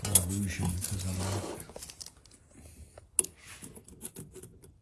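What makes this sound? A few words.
tape measure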